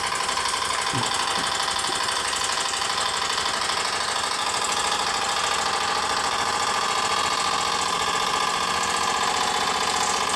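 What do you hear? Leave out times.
Wilesco D6 toy steam engine running fast with no load, a steady rapid chuffing from its oscillating cylinder.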